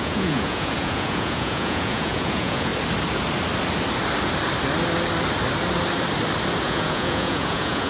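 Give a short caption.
Seasonal waterfall in heavy flow, water pouring over a broad rock ledge in a steady rush of white noise.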